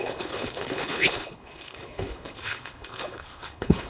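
Plastic packaging crinkling and rustling as a rolled diamond painting canvas is handled, with scattered small clicks and a couple of light knocks.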